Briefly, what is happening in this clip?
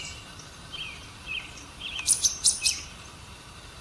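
Songbird singing faintly: phrases of four or five short, clear notes, each slurring downward, repeated after a pause, with a few thin higher notes in between.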